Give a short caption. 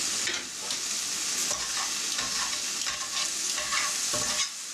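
Beef strips sizzling in oil in a frying pan over high heat, frying rather than stewing, with a knife, fork and spatula clicking and scraping against the pan as the meat is cut up and turned.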